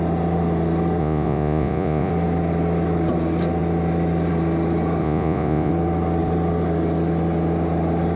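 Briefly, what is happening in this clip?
John Deere 1025R compact tractor's three-cylinder diesel engine running at a steady speed as the tractor drives along, a constant loud drone with no change in pitch.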